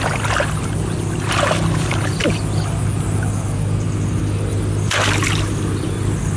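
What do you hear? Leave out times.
Hands splashing and sloshing in shallow muddy floodwater, groping for frogs, in a few short bursts.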